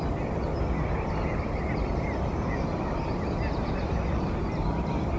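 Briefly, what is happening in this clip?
Flock of greylag geese honking and calling softly and on and off.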